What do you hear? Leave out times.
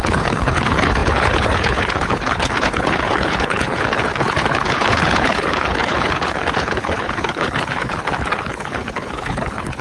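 An engine running under a heavy rush of wind noise.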